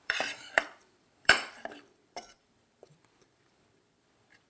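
A metal fork and spoon scraping and clinking against a glass baking dish while stirring pepper into flour. There are three short bursts in the first couple of seconds, then only a few faint taps.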